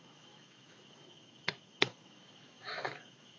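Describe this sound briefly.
Crickets chirring steadily, with a run of sharp knocks from a machete.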